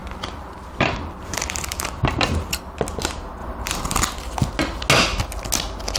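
Foil wrapper of a trading-card pack being torn open and crinkled by hand: a run of sharp, irregular crackles and rustles that starts about a second in and is loudest about five seconds in.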